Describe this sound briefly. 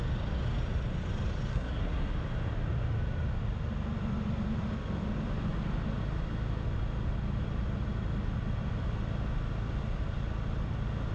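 Motorbike riding along the road: a steady low rumble of engine and road noise.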